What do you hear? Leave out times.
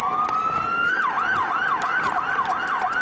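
An emergency-vehicle siren. It sounds a slow wail that falls and rises again.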